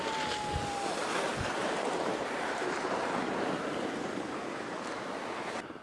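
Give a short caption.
Wind buffeting the microphone, a steady loud rushing noise.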